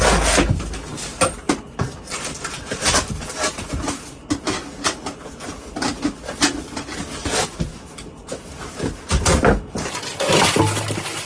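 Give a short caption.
Objects being handled and sorted.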